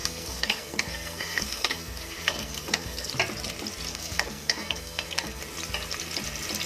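Sliced red onions sizzling in hot oil in a stainless steel pot while a spatula stirs them, scraping and clicking against the pot many times at an irregular pace.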